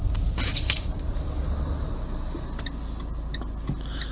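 Steady low rumble of a car driving slowly, heard from inside the cabin, with a few short clicks scattered through.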